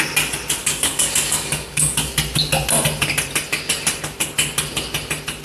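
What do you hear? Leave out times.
Plastic ketchup squeeze bottle being squeezed and tapped to force the ketchup out.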